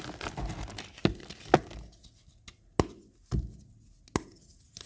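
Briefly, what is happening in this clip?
Reformed gym chalk crushed and crumbled between bare fingers in a tray of chalk powder: dry crunching.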